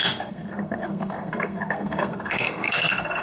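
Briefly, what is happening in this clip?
A glass marble rolling down a wooden marble run: a steady rolling rumble on wood, broken by clicks and knocks as it drops and turns.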